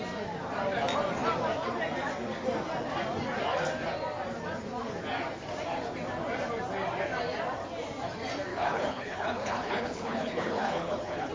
Köln, Zülpicher Str. - Oma Kleinmann
famous again for their schnitzels. retaurant ambient, before dinner.
Köln, Deutschland, 19 May 2010